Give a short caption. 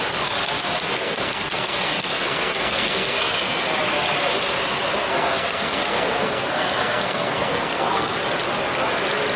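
Model train cars rolling steadily past on the layout track, a continuous rumble and clatter of wheels, over the chatter of a crowded exhibition hall.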